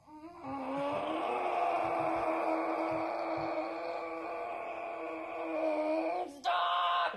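A woman's long, drawn-out wail of pain, held on one steady pitch for about six seconds while a tattoo needle works on her side. It ends with a short, louder, higher cry near the end.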